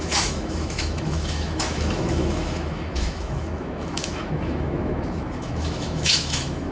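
Plastic packaging and a faux-leather Telfar shopping bag rustling and crinkling as they are handled and unfolded, in a handful of short crinkles.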